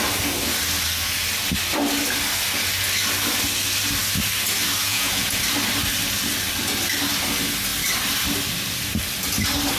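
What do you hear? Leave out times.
Potatoes with whisked yogurt and spices sizzling in a steel kadai while a metal spatula stirs and scrapes them, with sharp clinks of metal on the pan.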